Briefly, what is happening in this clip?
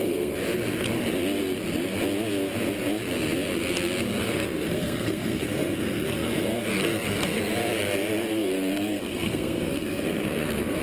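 Motocross bike engine racing hard, its pitch repeatedly rising and falling as the rider revs, shifts and rolls off through the turns, heard from a helmet-mounted camera.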